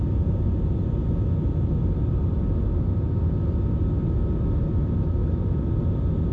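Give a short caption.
Jet airliner cabin noise heard from a window seat over the wing in climb.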